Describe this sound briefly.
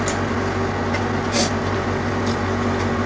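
Eating by hand: fingers squeezing rice and fish on a plate and mouthfuls being chewed.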